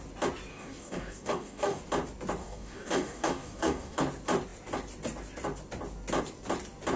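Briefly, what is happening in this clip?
Hands pressing and patting pizza dough out on a wooden tabletop.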